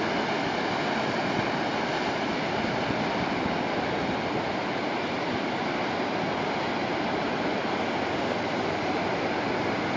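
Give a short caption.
Sea surf breaking and washing over a rocky shoreline: a steady rush of water.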